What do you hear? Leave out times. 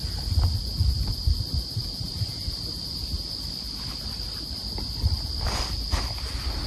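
Crickets trilling in one steady, continuous high-pitched chorus.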